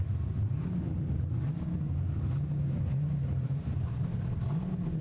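Car engine running at idle, a steady low rumble whose pitch wavers up and down about once a second.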